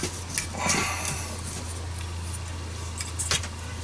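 A few faint, short metallic clicks and taps from hands working the screws and tools on a sheet-metal motor bracket, over a low steady hum.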